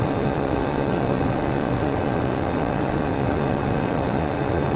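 A steady machine hum and hiss with a few faint, unchanging high whines, like a running room appliance; it neither starts, stops nor changes.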